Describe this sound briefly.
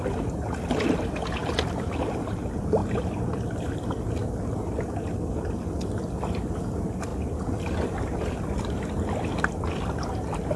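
Choppy river water lapping and sloshing over a steady low rumble.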